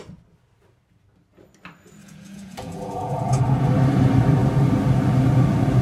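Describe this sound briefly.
Wood lathe starting up after a few light handling knocks.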